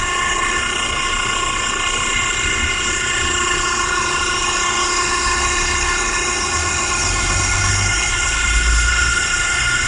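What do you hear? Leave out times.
Electric-motor-driven hydraulic gear pump of a jacking lubrication power unit running under test with a steady whine.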